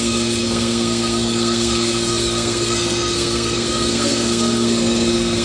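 Hydraulic power unit of a large scrap-metal baler running, a steady hum with a constant whine from the pump as the baler's hydraulic cylinders move.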